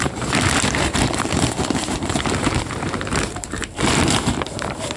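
Rustling and crinkling of a plastic sack and the half-decomposed dry leaves inside it as a hand digs down through them, in irregular bursts that are loudest about half a second in and again about four seconds in.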